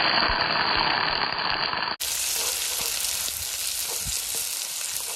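Sliced onions and green chillies sizzling as they go into hot oil in a kadai. About two seconds in, the sound cuts abruptly to a second, slightly quieter stretch of steady frying.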